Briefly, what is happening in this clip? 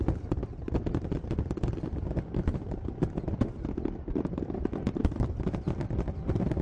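Fireworks display: aerial shells launching and bursting in a rapid, unbroken string of overlapping bangs.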